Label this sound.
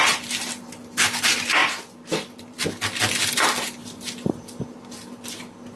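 frying pan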